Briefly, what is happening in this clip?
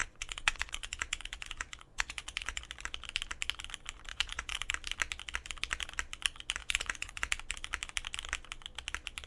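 Mechanical keyboard typing on a top-mount Matrix 2.0 Add with an aluminum plate, retooled Cherry MX Black linear switches lightly lubed with Krytox 205g0, GMK keycaps and Durock stabilizers. The keystrokes come quickly and evenly.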